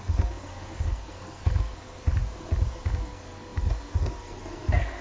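Computer keyboard being typed on: irregular keystrokes, about two to three a second, heard as dull low taps, over a faint steady hum.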